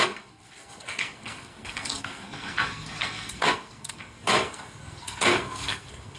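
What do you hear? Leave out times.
Meat cleaver chopping meat on a round wooden chopping block: a string of sharp chops at uneven intervals.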